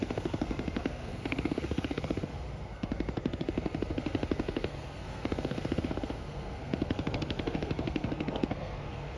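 Repeated bursts of rapid machine-gun fire, each lasting about one to two seconds with short breaks between, over the steady low rumble of helicopters.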